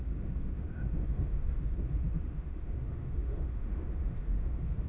Shulin District - Chu-Kuang Express
from Yingge Station to Shulin Station, Zoom H4n + Soundman OKM II
11 September 2013, 12:54